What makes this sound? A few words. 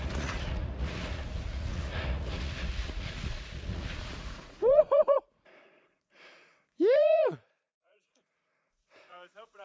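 skiing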